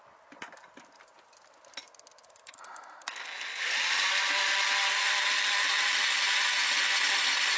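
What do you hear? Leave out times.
A few light clicks.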